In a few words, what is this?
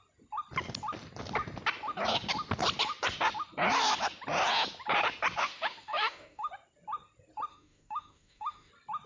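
waterhen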